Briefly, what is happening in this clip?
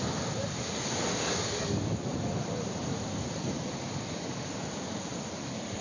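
Heavy sea surf breaking and churning against rocks, a continuous rush of water.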